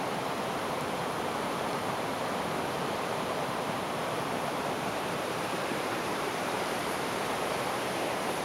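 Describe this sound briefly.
Mountain river flowing over a rocky bed: a steady rush of water.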